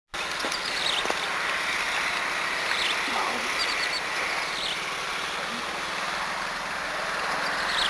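Steady outdoor background hiss, with about five short, high, falling chirps scattered through it.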